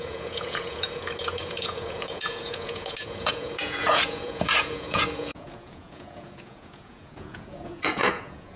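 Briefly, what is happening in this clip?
A thin metal spoon stirring coconut milk in a glass measuring cup, a rapid irregular run of sharp clinks against the glass, carrying on while the milk is poured from the cup into a rice cooker's inner pot. It stops abruptly.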